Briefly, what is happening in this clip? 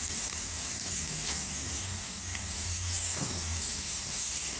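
Beef burger patties sizzling on a gas grill's grates: a steady hiss over a low hum, with a few sharp pops as fat from the meat drips and makes the flame flare up.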